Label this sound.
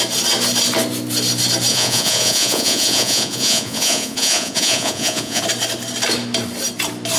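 wire brush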